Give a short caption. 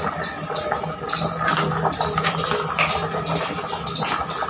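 A large pan of liquid boiling on a gas stove, bubbling with a few pops.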